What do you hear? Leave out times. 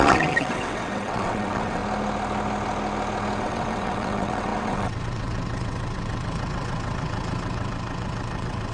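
A small engine-like motor running steadily at an even pitch, as of a miniature model tractor under way.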